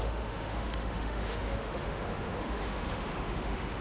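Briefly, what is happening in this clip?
Steady wind rumble on the microphone of a camera on a moving bicycle, mixed with road noise.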